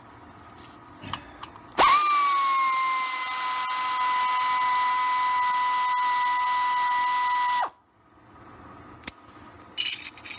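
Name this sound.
power ratchet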